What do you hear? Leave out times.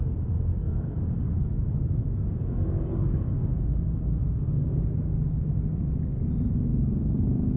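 Motorbike riding in street traffic: a steady low engine and road rumble.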